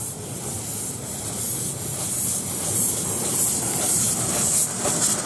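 Miniature 7¼-inch gauge steam tank locomotive drawing close, steam hissing loudly from its cylinders over a low rumble of wheels on the track. It grows steadily louder as it approaches, and the hiss breaks into quick pulses near the end as it passes.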